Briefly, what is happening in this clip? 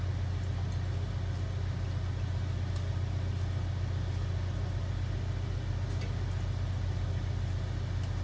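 A steady low mechanical hum, like a running engine or machinery.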